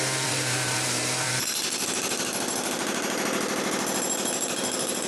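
Gas-powered cut-off saw running steadily as it wet-cuts a concrete deck. About one and a half seconds in it cuts abruptly to a corded jackhammer hammering concrete with fast, even blows.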